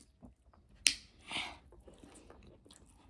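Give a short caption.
A person chewing and eating noodles close to the microphone.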